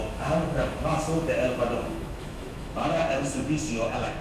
MTA Platform Announcement in Spanish
NYC subway platform, MTA announcement in Spanish (IRT line, downtown, likely Chambers Street Station).
*Rights to use the announcement portion of this audio may need to be obtained from the MTA and clearance from the individual making the announcement.